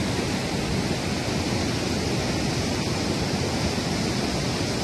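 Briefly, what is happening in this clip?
Loud, steady rush of white water pouring over rock slabs in a river cascade.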